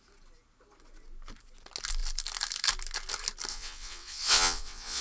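Foil wrapper of a Topps baseball card pack being torn open and crinkled in the hands. Crackling begins about two seconds in and is loudest twice, the second time near the end.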